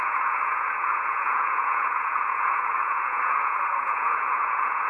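Shortwave receiver audio from an RTL-SDR v3 dongle through HDSDR, tuned to the 20-metre amateur band near 14.25 MHz: a steady static hiss of band noise with no voice or tone in it, heard with the dongle's RF auto gain switched off.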